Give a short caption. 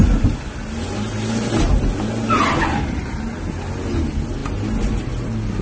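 Mercedes-Benz car engine heard from inside the cabin while driving, its note rising and falling with the throttle.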